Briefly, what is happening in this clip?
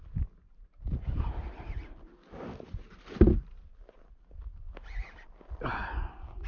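Rustles and knocks from a baitcasting rod and reel being worked from a kayak against a hooked fish.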